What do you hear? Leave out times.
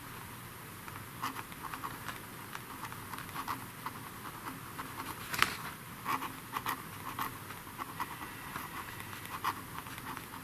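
A pen writing on paper: faint, irregular scratching of short strokes.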